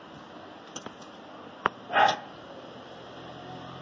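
Mostly quiet room with small clicks of die-cast toy cars being handled and set down on a wooden shelf: two faint ticks about a second in, then one sharp click, followed by a brief soft rustle.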